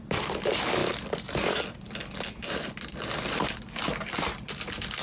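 Packing material rustling and crinkling as hands rummage through a cardboard shipping box, with irregular crackles and small knocks.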